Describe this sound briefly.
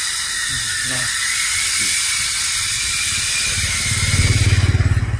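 Steady, high insect drone with a slowly wavering pitch, like a cicada chorus in the forest.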